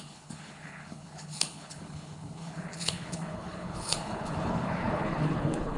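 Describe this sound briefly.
Small grooming scissors snipping through an angora rabbit's wool.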